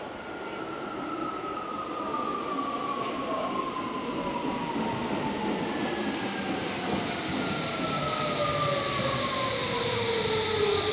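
Tokyo Metro 17000 series (80 series) train braking into the station: the whine of its Hitachi full-SiC MOSFET VVVF inverter and sealed 8-pole permanent-magnet motors falls steadily in pitch as it slows, over the rumble of wheels on rail.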